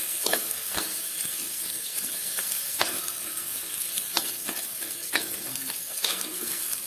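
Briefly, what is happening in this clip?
Garlic and onion sizzling steadily in hot oil in a wok, stirred with a metal spatula that clicks and scrapes against the pan again and again.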